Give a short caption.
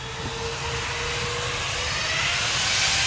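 Jet engines of a cargo jet spooling up.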